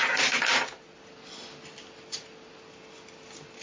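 A man's voice finishing a short phrase, then near silence: room tone with a faint steady hum and a couple of small, faint clicks.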